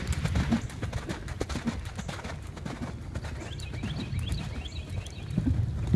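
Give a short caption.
Draft-cross horse cantering on the sand footing of a riding arena: soft, muffled hoofbeats in a steady rhythm.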